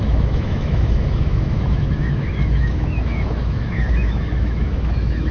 Strandbadweg, Mannheim, Deutschland - Strandbad Ambiente
Strandbad, Rhein, Schiffe, Gänse mit Jungtieren, Wellen, Wind, Vögel, urbane Geräusche